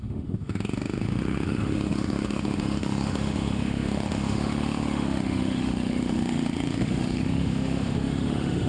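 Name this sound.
ATV engine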